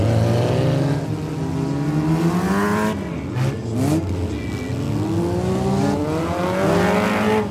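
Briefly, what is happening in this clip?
Engines of many old wrecked race cars revving and passing one after another on a dirt track, their pitches rising and falling and overlapping.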